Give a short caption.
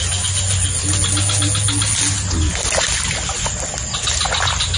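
Rustling of tall swamp grass with a few brief rustles and knocks as a person moves and crouches in it, over faint, short, repeated bird chirps.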